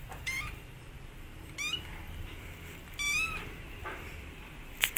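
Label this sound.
kitten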